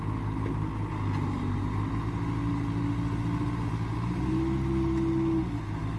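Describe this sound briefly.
Mitsubishi BD2E crawler bulldozer's diesel engine running under load as it pushes dirt.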